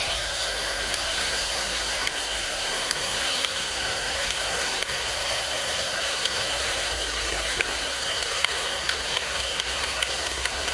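Electric motors and gearing of a CADA C61056 building-block remote-control bulldozer whining steadily as it drives on its plastic tracks, with scattered light clicks from the tracks and gears.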